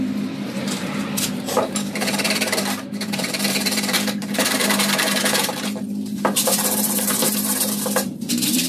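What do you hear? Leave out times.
Pallet-wood pieces being hand-sanded with sandpaper, rubbing in long strokes broken by short pauses, over a steady low hum.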